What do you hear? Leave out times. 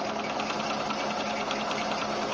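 Milling machine spindle starting abruptly and running steadily as a drill bit bores a hole through a metal lathe-chuck backing plate.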